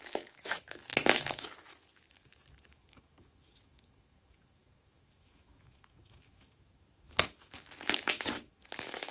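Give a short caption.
Hands squishing and stretching a large mass of glossy slime, trapped air popping and crackling in quick strings of sharp pops. The pops come in bouts.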